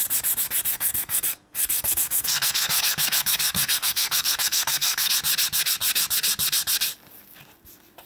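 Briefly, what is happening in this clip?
Sandpaper of about 500–600 grit rubbed rapidly back and forth over a rock-hard stick of dried skipjack tuna (katsuobushi): a dry, rasping scrape in quick, closely spaced strokes.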